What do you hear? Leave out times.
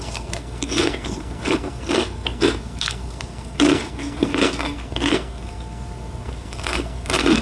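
Close-up crunching and chewing of crisp packaged snacks, crackers and potato chips, in irregular runs of sharp crunches with short pauses between bites.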